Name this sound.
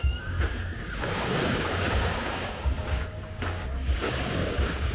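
waves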